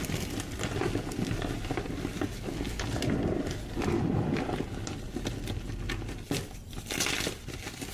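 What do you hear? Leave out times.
Hands crushing and crumbling dry chalky blocks and loose powder, the soft fizzing crumble called a "foamy sizzle".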